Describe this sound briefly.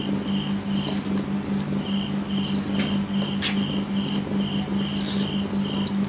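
Insects chirping in an even, rapid pulsing rhythm at two high pitches, over a steady low hum, with a few faint clicks.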